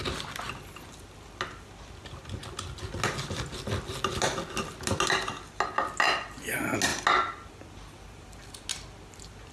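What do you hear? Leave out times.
Steel knife and fork clinking and scraping against a glass baking dish while slicing a slab of roasted pork spare ribs. The clinks are irregular.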